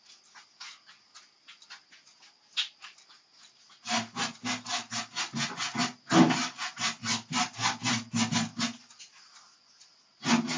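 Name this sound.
hand sanding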